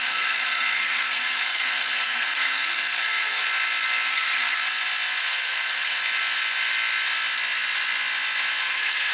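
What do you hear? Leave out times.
Domestic sewing machine running fast and steadily during free-motion stitching, a high, even whir.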